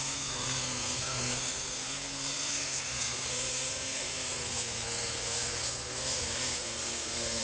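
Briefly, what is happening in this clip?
Super Stock pulling tractor's turbocharged diesel engine running at idle.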